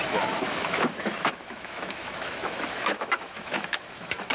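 Wooden lobster traps knocking and clattering as they are handled into a small skiff: a string of irregular sharp knocks, coming thicker in the second half, over a steady hiss.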